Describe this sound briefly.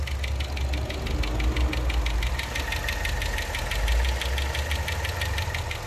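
2011 Chevy Cruze LTZ's 1.4-litre turbocharged four-cylinder running at idle with a fast, even ticking from the top of the engine, under the valve cover.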